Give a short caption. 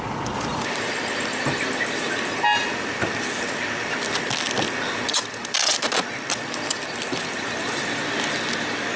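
Duct tape handled in short crinkles and taps.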